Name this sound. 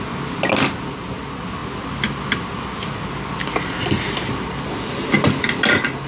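handling parts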